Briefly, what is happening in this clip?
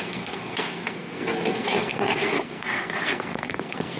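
Fingers handling and knotting fishing line close to the microphone.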